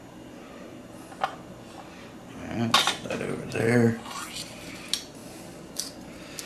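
Small metallic clinks and taps of a soldering iron and solder wire being worked over an open tin of soldering paste, with a louder clatter lasting about a second, two and a half to three and a half seconds in.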